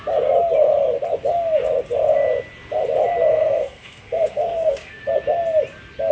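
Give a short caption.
Caged spotted dove cooing.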